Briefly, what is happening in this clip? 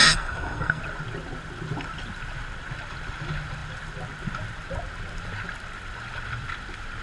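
Underwater sound through a diving camera.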